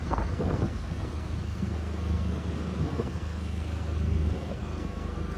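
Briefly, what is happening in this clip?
Steady low mechanical hum, like an engine or motor running, over quiet street ambience.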